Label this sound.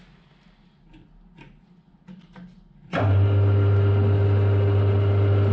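milling machine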